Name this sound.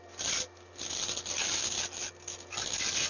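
plastic bag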